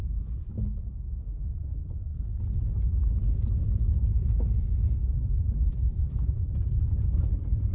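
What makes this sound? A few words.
vehicle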